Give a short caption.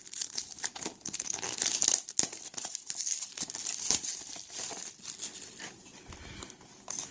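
Cardboard blind box and its packaging being handled and opened by hand.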